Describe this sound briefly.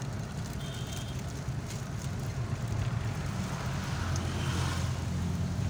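A moving vehicle heard from inside its cabin: steady engine hum and road noise, with surrounding traffic.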